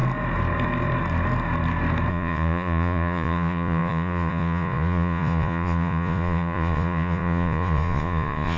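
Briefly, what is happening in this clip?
Small racing boat's engine running loud and close.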